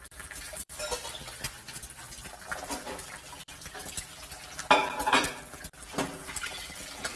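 Kitchen clatter: cups, dishes and cutlery clinking and knocking, with a louder burst about four and a half seconds in.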